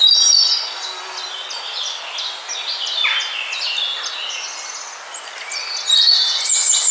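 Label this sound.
birds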